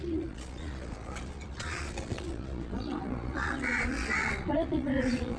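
Crows cawing several times in short, raspy calls, the strongest about three and four seconds in. Faint voices talk underneath in the second half.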